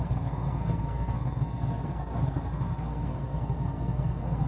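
Small Robinson helicopter running on the ground, a steady low engine-and-rotor rumble with no change in pitch or level.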